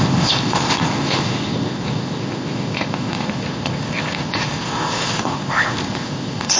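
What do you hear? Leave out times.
A motorcycle inner tube and a small plastic squeeze bottle being handled.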